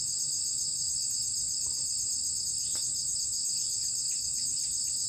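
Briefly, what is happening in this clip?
Dense, steady chorus of night insects, crickets trilling.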